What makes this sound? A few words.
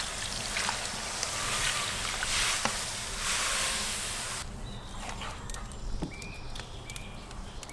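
pouring water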